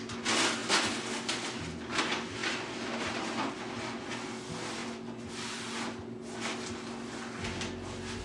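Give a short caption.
Peel-and-stick wallpaper being rubbed down flat against a wooden shelf by hand: a run of irregular rubbing and scraping strokes, with a steady low hum underneath.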